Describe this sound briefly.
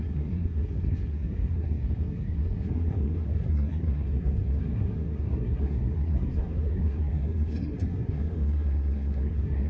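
Cabin noise inside an Airbus A321 rolling along the ground after landing: a steady low rumble with a faint, steady hum over it.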